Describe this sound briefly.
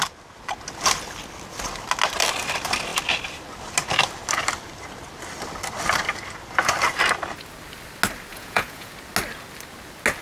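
Axe chopping a dry dead stick of firewood.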